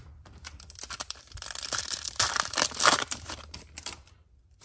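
A trading-card pack wrapper being torn open and crinkled, loudest about two to three seconds in, with light clicks of the cards being handled before and after.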